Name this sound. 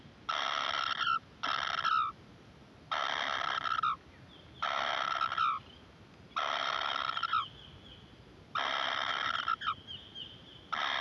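kingfisher nestling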